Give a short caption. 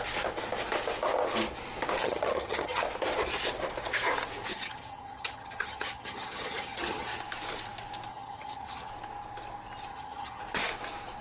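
Handling noise from a foam RC model airplane and small plastic zip ties: scattered clicks, taps and rustling as the fuselage is lifted, turned and set down.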